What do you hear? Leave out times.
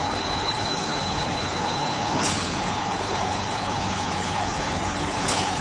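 Candy-bar forming and packaging line machinery running.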